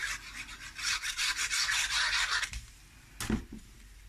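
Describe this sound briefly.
Paper and cardstock being handled and rubbed by hand on a cutting mat: stretches of dry sliding and scraping, with a few light clicks and taps.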